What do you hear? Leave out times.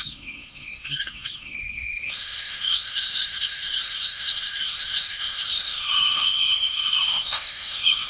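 Handheld rotary tool (Dremel-type) with a small steel wire bit, whining at high speed against a steel CV joint to clean off rust.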